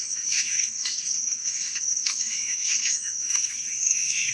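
A steady, high-pitched insect chorus trilling without a break, with a few faint clicks.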